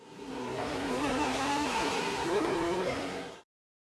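A car driving hard at speed: its engine note climbs through the revs over a wide rush of tyre and wind noise, dips briefly about two and a half seconds in, then climbs again. The sound fades in at the start and cuts off abruptly shortly before the end.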